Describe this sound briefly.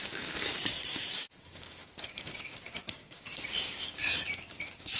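Pieces of pig's trotter frying in hot oil in a pan.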